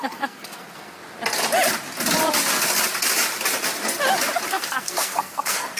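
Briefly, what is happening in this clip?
A box truck's body striking a traffic signal.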